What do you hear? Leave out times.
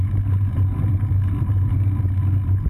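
Loud, steady rumble of wind buffeting a seat-post-mounted GoPro Hero 2's microphone while cycling, mixed with road and tyre noise through the bike, with a few faint knocks from bumps.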